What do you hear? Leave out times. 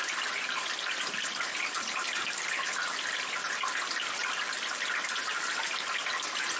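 Steady rain falling, an even hiss made of many fine drop impacts that neither builds nor fades.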